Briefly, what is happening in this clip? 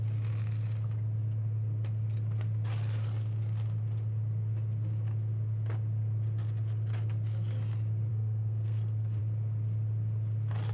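A piece of card scraping and smoothing wet sand spread in a metal tray, in a few short, scratchy strokes, over a steady low hum.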